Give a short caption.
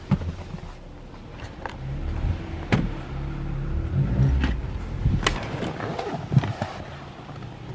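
Rear seatback of an Audi RS5 Cabriolet being handled inside the cabin: sharp clicks and knocks as it is raised and latched, over a low rumble.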